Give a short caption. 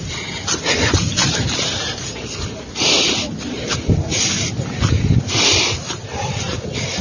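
Running footsteps crunching and rustling through dry fallen leaves on a steep forest trail, an irregular stream of short crunches, together with a runner's hard breathing.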